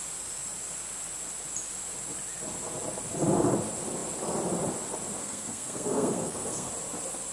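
Steady high-pitched chorus of crickets. In the second half, three short, louder swells of low rushing noise rise over it; the first is the loudest.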